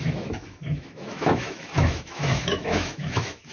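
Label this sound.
pig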